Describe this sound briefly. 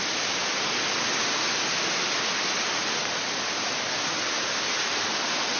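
High Falls on the Little River: a waterfall rushing steadily as an even wash of noise that swells and eases slightly from moment to moment.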